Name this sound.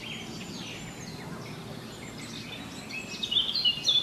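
bird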